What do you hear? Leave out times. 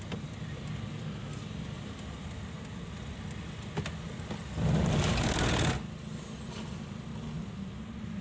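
Steady engine and road rumble heard from inside a car moving through city traffic.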